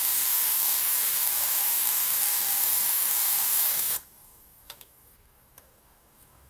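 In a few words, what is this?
compressed air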